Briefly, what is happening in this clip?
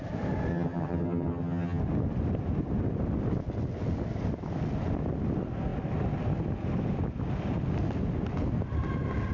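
Inline skate wheels rolling over a concrete parking-garage deck: a steady, loud rumble with wind on the microphone.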